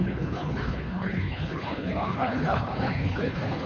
Auf der Sommerkirmes, die temporär auf einem Prakplatz im Zentrum der Stadt aufgebaut wird. Der Klang von zwei Fahrgeschäften und einigen wenigen Jugendlichen Besuchern.
At the summer fun fair, that is temporarily build up on a parking place in the center of the village. The sound of two different funfair attractions and some rare young visitors.